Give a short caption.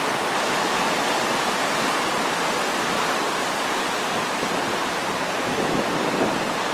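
Rough sea breaking over a rocky shore: a steady rush of churning surf and whitewater.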